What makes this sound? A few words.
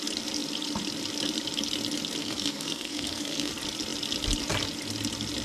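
faucet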